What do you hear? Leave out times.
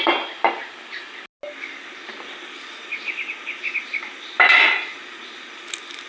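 Metal cookware clanking.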